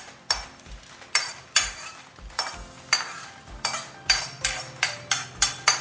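A spatula scraping and knocking against a kadai, about two strokes a second, as roasted dry red chillies, urad dal and coriander seeds are scooped out of the pan onto a plate.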